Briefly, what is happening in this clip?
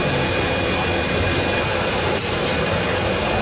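Volvo BZL electric double-decker bus heard from the upper deck as it moves off from a stop: a steady drive hum and road rumble with a thin, steady high tone.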